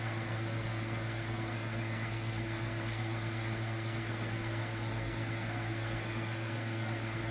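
Steady low electrical hum with a constant hiss, unchanging throughout, like a running fan or appliance in the room.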